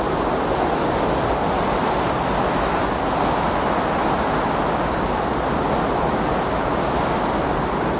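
Steady rushing noise, like surf or wind, holding an even level without rising or falling: the masking sound bed of a subliminal audio track.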